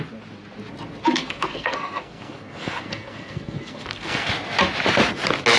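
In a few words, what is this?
cordless drill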